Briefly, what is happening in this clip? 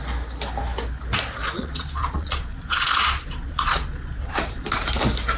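Chewing a mouthful of crisp-coated fried catfish.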